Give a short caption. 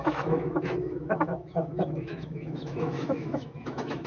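Chickens clucking in short, scattered calls, with light clicks among them, over a low steady hum.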